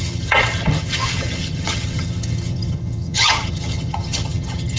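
Leather jacket rustling as someone moves, with a sharp click about half a second in and another short rustle around three and a half seconds. A steady low hum runs underneath.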